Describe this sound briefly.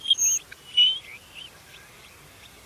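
Common nightingale singing.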